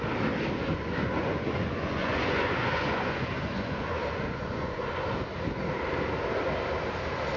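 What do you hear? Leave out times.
Boeing 737-900's CFM56-7B jet engines running steadily as the airliner rolls along the runway, a continuous dense jet noise with no break.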